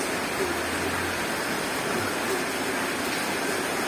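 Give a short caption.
Heat gun blowing hot air with a steady rushing hiss, used to dry fresh paint quickly.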